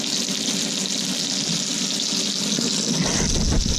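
Venison steak sizzling in olive oil and butter in a frying pan: a steady hiss with fine crackling. A low rumble and a few knocks join in about three seconds in.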